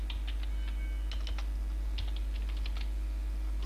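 Typing on a computer keyboard: irregular key clicks, over a steady low electrical hum.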